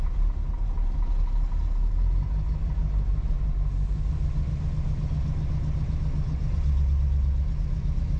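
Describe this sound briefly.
Old classic car's eight-cylinder engine running at idle, heard from inside the cabin, with a deep, full sound that swells a little at times.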